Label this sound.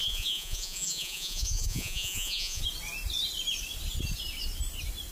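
birds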